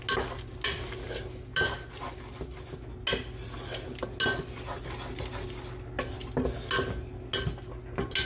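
Wooden spatula stirring and scraping a thick tomato-onion masala in an aluminium pressure cooker, knocking against the pot's sides at irregular moments, roughly once a second. Under it is a faint sizzle from the masala cooking on high heat to dry off its remaining water.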